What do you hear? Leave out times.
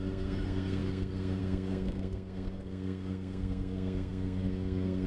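Sailboat's inboard engine running steadily under way, a low even hum over wind and water rush.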